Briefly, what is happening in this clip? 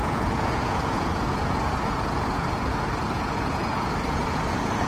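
Scania P320 fire engine's five-cylinder diesel running as the truck pulls away.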